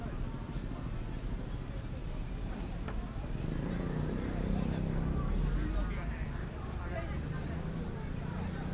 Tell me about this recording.
street atmosphere at akihabara district at noon daytime, international city scapes - social ambiences and topographic field recordings